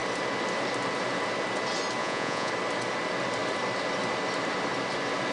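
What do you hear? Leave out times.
Blacksmith's coal forge with its air blower running: a steady rushing of air with a thin steady tone over it, and a few faint ticks.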